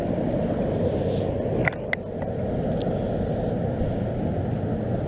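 Steady low rush of water from the dam, with two sharp clicks about one and a half seconds in.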